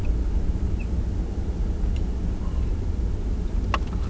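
Steady low rumble of a vehicle driving slowly on a snow-covered road, heard from inside the cab: engine and tyre noise. A single sharp click right at the end.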